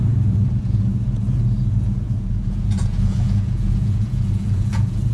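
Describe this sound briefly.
Small-block Chevy V8 in a 1977 Chevy C10, exhausting through Flowmaster Hushpower HP-2 mufflers, heard from inside the cab. It runs steadily at low speed.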